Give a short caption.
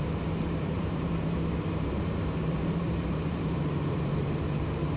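Steady cabin drone of a Socata TBM 910's single Pratt & Whitney PT6A turboprop engine and propeller at climb power after takeoff.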